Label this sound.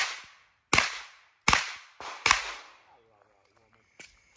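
gunshot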